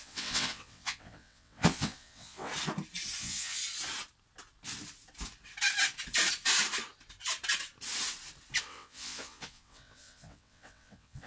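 Inflated latex balloons squeaking and rubbing as they are handled and pressed under a person sitting on them, with one sharp crack about one and a half seconds in.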